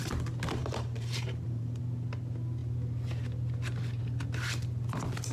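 Eyeshadow palettes being handled and set down on a stack: a few sharp taps and clicks in the first second or so and a quick cluster of them near the end, over a steady low hum.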